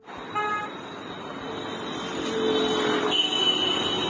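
Roadside traffic noise with a short vehicle horn toot about half a second in, then a steadier engine or horn tone from a passing vehicle.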